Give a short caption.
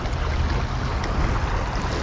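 Sea waves washing and breaking against shoreline rocks, a steady wash that swells louder several times as bigger waves come in.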